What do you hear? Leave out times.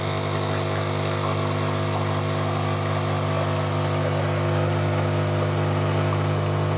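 A few sharp clicks and knocks.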